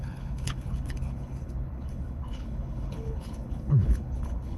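People eating pizza: soft chewing and mouth sounds with a few small clicks, over a steady low hum in the car's cabin. About four seconds in, one of them gives a short, low, falling "mm" of enjoyment.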